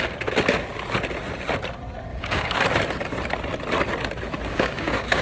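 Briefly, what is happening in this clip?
Carded Hot Wheels blister packs, card backs with plastic bubbles, rustling, crinkling and clacking against each other and the cardboard box as a hand rummages through a pile of them.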